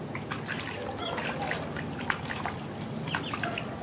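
Water splashing and trickling in a plastic basin as ducklings paddle in it and a wet baby macaque is dipped over it, with a few short high chirps.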